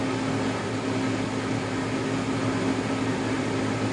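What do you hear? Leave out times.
Desktop PC's cooling fans, water-cooler radiator and case fans, running steadily: an even whirring hiss with a constant low hum under it.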